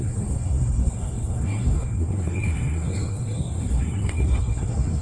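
Outdoor ambience: a steady high-pitched insect drone over a low rumble of background noise, with a few faint bird chirps around the middle.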